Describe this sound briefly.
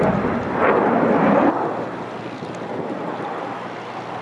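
Jet noise from the JF-17 Thunder fighter's single Klimov RD-93 turbofan as it flies aerobatic manoeuvres overhead.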